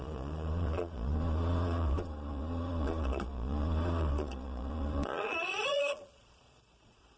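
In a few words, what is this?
clutch pedal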